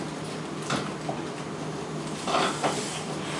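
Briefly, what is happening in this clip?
A kitchen knife cutting down through a fruitcake, knocking and scraping against the plate beneath it: a few sharp clicks.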